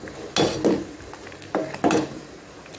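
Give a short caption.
Steel spoon stirring milk in a stainless steel pan, knocking against the pan: faint light taps.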